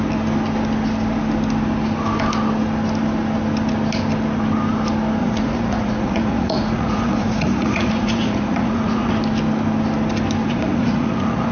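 Steel tweezers clicking and tapping against small parts inside an opened Xiaomi Redmi 8A smartphone: a few sharp clicks spaced irregularly, the loudest about six and a half seconds in, with a quick cluster about a second later.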